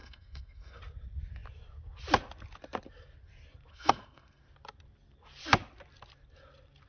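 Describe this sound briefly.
Axe chopping into a 19-inch white pine log.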